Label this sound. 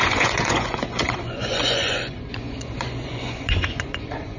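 handling noise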